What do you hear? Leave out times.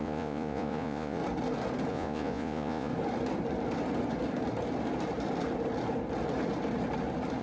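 High-speed countertop blender running at full power, pulverising chunks of fresh coconut with water into coconut milk.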